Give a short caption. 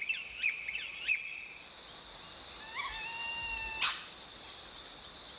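Strong-billed woodcreeper calling.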